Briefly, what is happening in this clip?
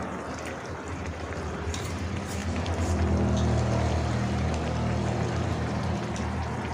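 Cap cay broth simmering in a wok over a gas burner.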